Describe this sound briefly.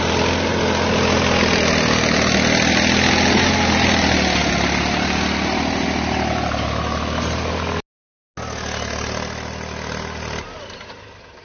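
Mahindra 275 DI XP Plus tractor's three-cylinder diesel engine running steadily under load as it pulls a cultivator.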